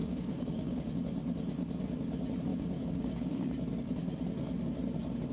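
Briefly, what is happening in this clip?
Ford SVT Lightning pickup's supercharged 5.4-litre V8 idling steadily, heard close to its tailpipes.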